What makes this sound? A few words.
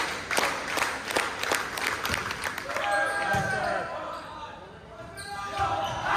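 volleyball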